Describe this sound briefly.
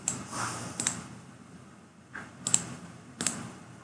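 Computer mouse clicking: about a dozen faint single clicks at uneven intervals.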